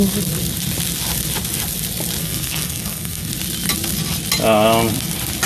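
Burger patties and buttered buns sizzling steadily on a Blackstone flat-top griddle. Two short hummed vocal sounds come near the start and about four seconds in.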